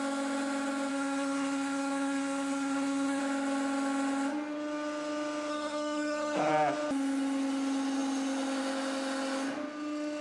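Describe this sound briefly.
Hydraulic press running with a steady droning hum as it loads a brass rod.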